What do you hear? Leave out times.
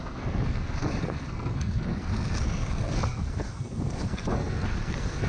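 Wind buffeting the action-camera microphone over the rumble of a downhill mountain bike rolling fast over a snowy trail, with short knocks and rattles from the bike over bumps.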